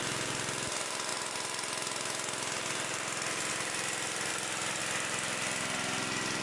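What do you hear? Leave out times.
Engine-driven water pump on a hauling truck running steadily, pumping water through a hose into a cistern.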